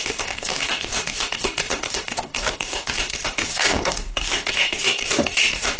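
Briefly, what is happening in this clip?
A tarot deck being shuffled by hand, cards passed from hand to hand in a quick, uneven run of crisp flicks and slaps.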